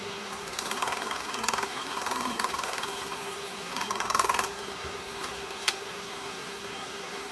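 Salt poured from a canister into a cup of water: a fine grainy patter in two spells over about four seconds, then a single sharp click. A steady hum runs underneath.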